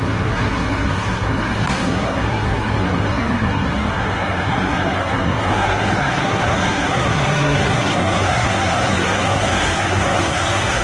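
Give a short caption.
Steady traffic noise.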